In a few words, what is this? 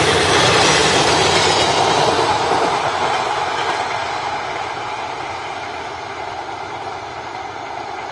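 train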